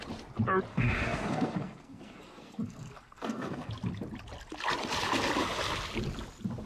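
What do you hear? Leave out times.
Water sloshing and splashing at the side of a small boat as a hooked rainbow runner is brought alongside to be gaffed.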